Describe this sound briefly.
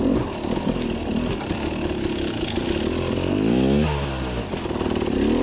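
Enduro dirt bike engine heard on board, its revs rising and falling as it is ridden.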